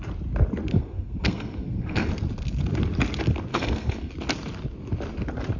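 Footsteps crunching on the loose gravel ballast of a railway track, many irregular crackly steps, over a low rumble of wind on the microphone.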